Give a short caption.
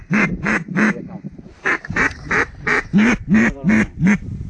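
Mallard duck call blown hard, close by: long runs of fast chattering feed calls.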